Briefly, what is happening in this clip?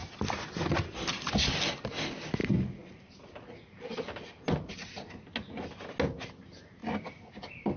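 Irregular clicks, knocks and rustles of handling: a hand-held socket and the phone or camera being moved about the engine bay.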